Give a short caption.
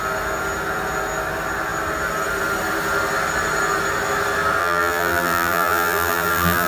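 Vertical revolving contour cutting machine running steadily during a foam cutting test: a continuous mechanical whir with several steady tones, as its blade cuts a single layer of PU-fabric-combined flexible foam.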